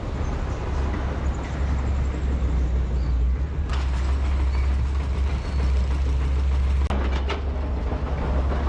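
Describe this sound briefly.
Heavy diesel engines of dump trucks and an excavator running at an earthworks site, a steady low rumble.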